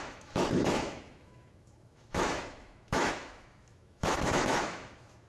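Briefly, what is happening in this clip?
A Sunshine-brand 100-shot firecracker string (100 wala ladi) going off.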